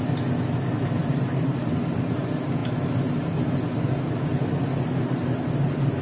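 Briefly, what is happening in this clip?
Fish curry sizzling steadily in a non-stick kadai.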